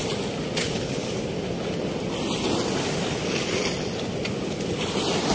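Steady rush of water pouring through a barrage weir's floodgates.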